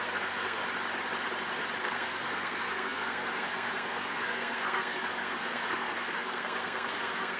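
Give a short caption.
A motor running steadily: an even, unchanging hum with several held tones over a broad hiss.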